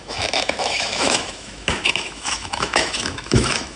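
Cardboard box being handled and opened by hand: faint scattered rustling of cardboard and paper, broken by several sharp clicks and taps in the second half.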